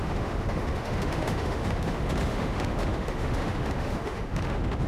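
Wind buffeting the microphone from a moving ICF-coach express train, loud and gusty over the train's low running rumble.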